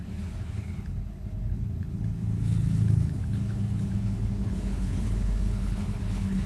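A steady low background rumble that swells a little about two and a half seconds in, with a few faint small clicks.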